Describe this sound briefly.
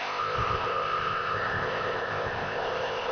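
Electric jigsaw running steadily as it cuts through a wooden board, its motor hum constant with slight shifts in tone as the cut goes on.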